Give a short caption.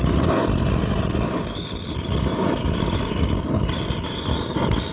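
Handheld butane torch flame roaring steadily against split oak firewood in a fire pit, swelling and easing as the flame is moved.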